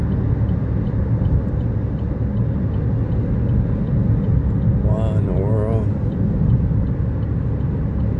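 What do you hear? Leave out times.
Steady low road and engine noise of a car driving at highway speed, heard from inside the cabin.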